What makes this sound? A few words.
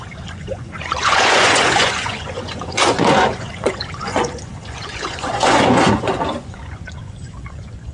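water splashing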